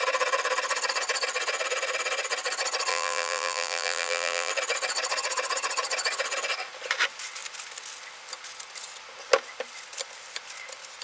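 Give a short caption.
Sharpening stone on a guided-rod knife sharpener rubbing back and forth along the edge of a XINZUO Damascus kitchen knife, a steady grinding rasp.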